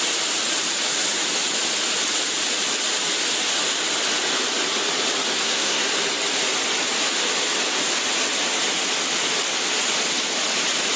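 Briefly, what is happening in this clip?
QSQ-2200 multi-blade stone block cutter's large circular saw blade sawing through a stone block under a water-cooling spray: a steady, loud rushing noise that does not change.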